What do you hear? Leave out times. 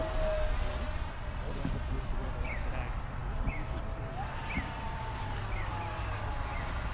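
50 mm electric ducted fan of a 3D-printed F4D Skyray RC jet whining in flight.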